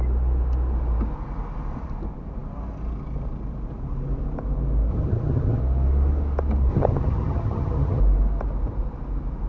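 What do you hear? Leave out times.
Car engine and road rumble heard inside the cabin while driving in city traffic and slowing to a stop in a queue, a steady low rumble that swells and eases as the car moves.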